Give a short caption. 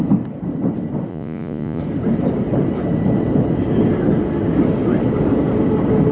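Metro train heard from inside the carriage as it runs through a tunnel, a steady rumble of wheels on rail.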